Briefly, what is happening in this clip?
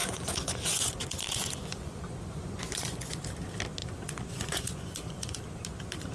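Plastic packaging of a chilled noodle bowl being opened and handled.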